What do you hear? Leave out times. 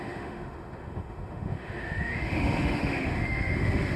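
Electric ducted fan of a 90 mm Stinger RC jet taxiing on the runway after landing. Its whine rises and falls with short throttle blips.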